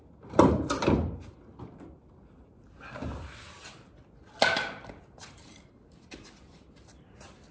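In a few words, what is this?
wooden cabinet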